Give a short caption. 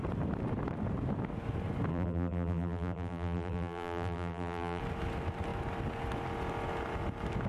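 Rinker 242 Captiva bowrider running at speed: heavy wind buffeting the microphone over the steady drone of its engine and the rush of its wake.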